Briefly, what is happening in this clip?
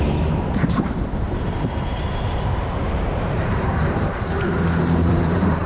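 Go-kart being driven hard around an indoor track, heard from the driver's seat: a loud, steady rumble of the kart and rushing air on the onboard microphone, with a few brief high-pitched squeals now and then.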